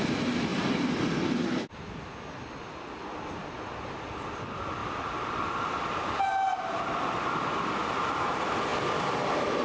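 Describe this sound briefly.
Freight trains rolling past close by, a steady rush of wheel and wagon noise.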